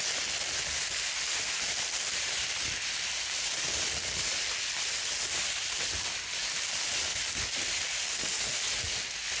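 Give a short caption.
Thin plastic bag crinkled and rustled close to the microphone.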